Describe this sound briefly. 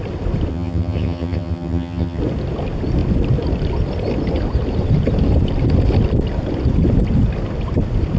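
Wind and water noise aboard a Hobie Adventure Island sailing kayak under way.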